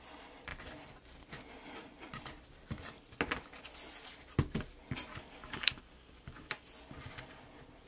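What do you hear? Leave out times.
Laser-cut plywood model pieces clicking and tapping as they are handled, fitted and pressed together by hand, in irregular small knocks.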